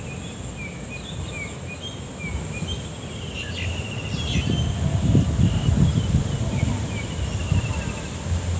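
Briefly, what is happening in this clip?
Waterside countryside ambience.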